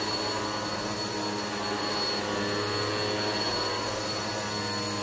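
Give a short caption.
Bagless upright vacuum cleaner running steadily with a motor hum and a high whine as it is pushed back and forth over a rug. The loudness swells slightly with each stroke.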